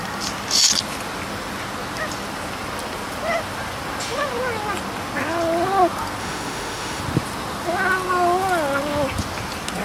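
A cat yowling and growling in a run of drawn-out, wavering calls that start about three seconds in and grow louder near the end: a warning over shared food. A sharp click sounds about half a second in.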